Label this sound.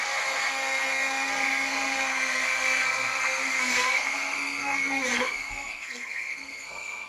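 rotary tool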